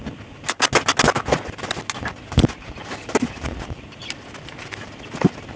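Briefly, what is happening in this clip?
Scattered light clicks and taps of small tools and parts being handled on a workbench: a screwdriver, a small black heatsink and TO-220 transistors.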